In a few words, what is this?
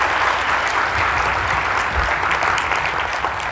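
audience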